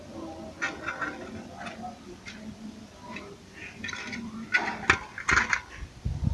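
A hedgehog moving and snuffling about on a hard floor: faint scattered ticks and scuffs, with a cluster of louder clicks about four and a half seconds in and a few low thumps near the end.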